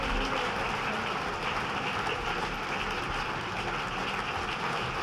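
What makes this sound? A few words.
applause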